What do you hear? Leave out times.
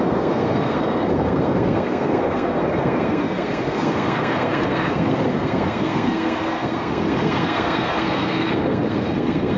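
A Cessna Grand Caravan turboprop running briefly.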